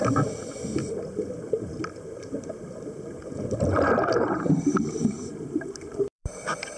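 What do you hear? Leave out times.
Scuba regulator breathing heard underwater.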